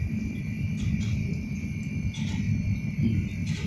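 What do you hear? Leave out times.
Steady chorus of night insects, crickets trilling in a continuous high buzz over a low rumble, with a few short clicks scattered through it.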